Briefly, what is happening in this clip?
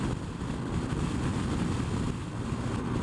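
Sport-touring motorcycle cruising steadily at freeway speed: a dense rush of wind over the camera's microphone, with the engine's steady low hum underneath.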